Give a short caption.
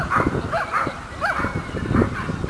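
A dog whining and yipping over and over in short rising-and-falling calls.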